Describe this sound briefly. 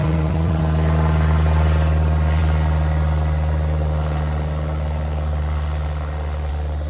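Cessna 172M Skyhawk's four-cylinder piston engine and propeller droning as the plane flies over.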